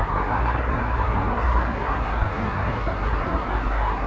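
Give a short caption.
Steady low rumble of road vehicles, with a few faint clicks.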